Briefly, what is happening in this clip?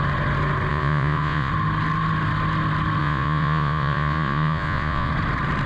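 Dirt-track pro truck's race engine running hard, heard from inside the cab during a race. It is loud and unbroken, its pitch climbing and holding.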